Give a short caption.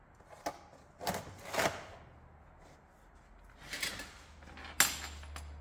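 A series of about six sharp knocks and thuds of hard objects striking or being set down.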